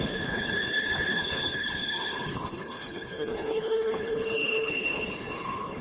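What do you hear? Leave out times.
Freight train flatcars loaded with trash containers rolling past close by: a steady rumble of wheels on rail, with high-pitched flange squeal in several steady tones that fades in and out.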